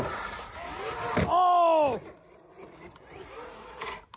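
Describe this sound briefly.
Arrma Kraton 8S RC monster truck driving over a concrete skate park: tyres rolling and scraping.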